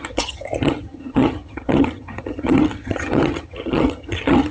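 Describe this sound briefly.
Crunchy ice coated in matcha tea powder being bitten and chewed close to the mouth.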